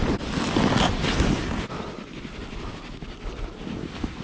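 Wind rushing over the microphone, gusty and loud for the first two seconds, then easing to a lower hiss.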